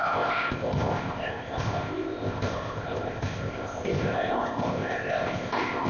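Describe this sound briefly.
Voices of players talking across a large, echoing indoor training hall, with scattered sharp knocks of baseballs.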